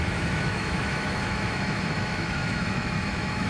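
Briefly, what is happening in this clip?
Steady cabin noise inside a Boeing 787-9 airliner during pushback: an even air-conditioning hum with a few thin steady whine tones over a low rumble.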